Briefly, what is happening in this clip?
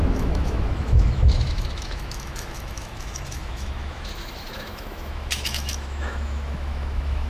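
Handling noise from an action camera being moved and set up by hand: knocks and clicks with low rumbling on the microphone, over shallow river water being stirred.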